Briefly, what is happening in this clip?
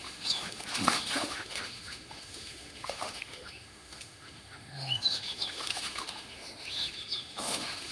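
Irregular splashing and slapping in shallow muddy water as a large catfish is grabbed by hand and thrashes, with a few louder splashes.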